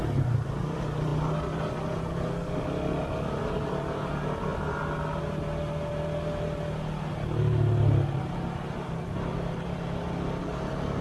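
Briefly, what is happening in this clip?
Motorcycle engine running while riding along a road in traffic.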